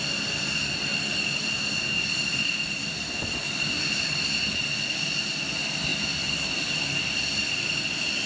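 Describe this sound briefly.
Aircraft turbine engines running at idle: a steady high-pitched whine with several higher tones above it, over a low rumble.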